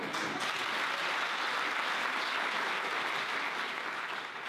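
Audience applause, breaking out suddenly and holding as a dense steady clapping.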